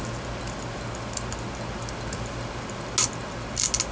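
Steady low hum with one sharp click about three seconds in and two fainter clicks just before the end: a small watchmaker's screwdriver touching the plate and screws of a Waltham pocket watch movement.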